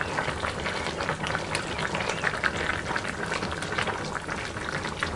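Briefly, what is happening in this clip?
Broth with pork spare ribs and pechay bubbling at a steady simmer in a pot, a dense run of small pops and crackles. A spatula turns the ribs in the liquid.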